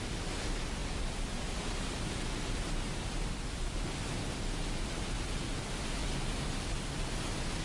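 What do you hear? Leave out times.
A waterfall's torrent pouring through a narrow rock gorge: a loud, steady rush of water.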